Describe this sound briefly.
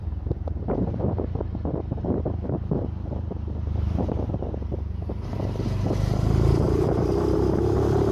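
Motorcycle riding along a road, its engine running under the steady buffeting of wind on the microphone.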